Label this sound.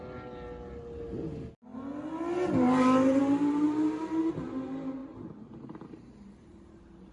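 car engine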